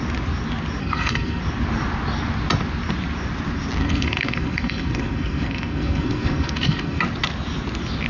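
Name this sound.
cable cutters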